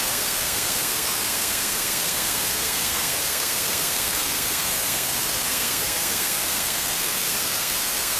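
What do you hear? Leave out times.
Whitewater of a river falls rushing over rock ledges: a loud, steady hiss that does not change.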